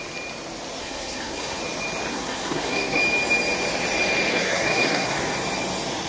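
Scania OmniLink city bus pulling away from a stop and driving close past, its engine and tyres on slushy ice, loudest as it goes by. A thin high whine sounds on and off over the rumble.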